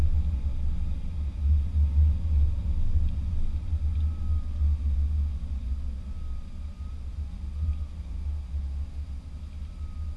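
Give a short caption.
Land Rover Discovery driving over soft sand while towing a trailer, heard from inside the cabin as a steady low rumble of engine and tyres.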